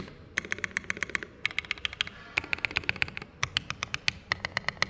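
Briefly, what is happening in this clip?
Fast typing on a Loong60 mechanical keyboard with GMK Rainy Day keycaps: rapid key clacks in runs broken by short pauses.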